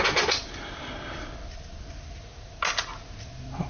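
Small plastic clicks as the legs of a plastic toy droid are snapped back into their joints: a quick few clicks at the start, then a single sharp click about three seconds in.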